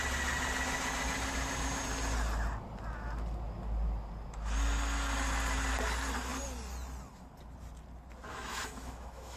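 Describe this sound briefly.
Corded electric drill boring a drain hole through a car tyre's rubber.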